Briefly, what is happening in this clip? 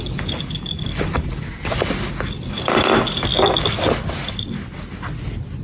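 Small metallic jingling and clinking from a cat's collar bell as the cat squirms and paws at a hand.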